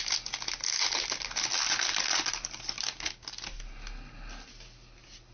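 Foil wrapper of a trading-card pack being torn open and crinkled by hand in a dense crackle, loudest in the first few seconds. Fainter rustling follows as the cards come out of the pack.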